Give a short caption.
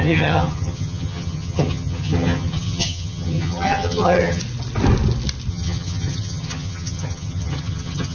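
Patties and buttered bun halves sizzling steadily in a frying pan. A metal spatula scrapes and knocks against the pan now and then as the sandwiches are flipped.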